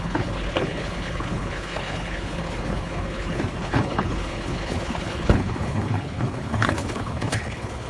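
Garwood rear-loading garbage truck running at idle with a steady hum, while plastic wheelie bins are wheeled and knocked about beside it. There are several sharp clatters and thumps, and the truck's low hum shifts about five and a half seconds in.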